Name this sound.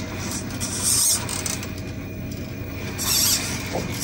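RC crawler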